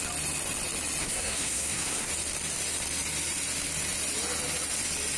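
MIG (GMAW) welding arc crackling and hissing steadily as a bead is run around a steel pipe-to-flange joint, over a steady low hum.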